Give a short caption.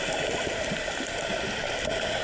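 Water heard underwater from just below the surface: a steady muffled gurgling and sloshing with a steady hum beneath it, broken by occasional sharp knocks.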